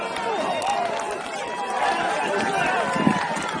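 Many indistinct voices shouting and calling over one another, from the players, coaches and spectators of a football game, with no single speaker clear.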